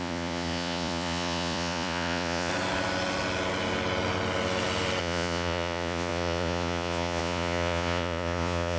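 Paramotor engine and propeller droning steadily in flight, holding one even pitch.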